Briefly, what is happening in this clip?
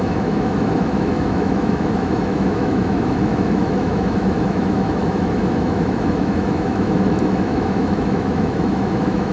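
Steady cabin noise of a jet airliner in cruise, heard inside the cabin: an even, low rumble of engines and rushing air with a steady low hum, unchanging throughout.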